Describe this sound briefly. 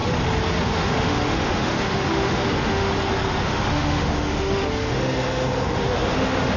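Semi truck's diesel engine running steadily, heard inside the cab as the truck moves slowly.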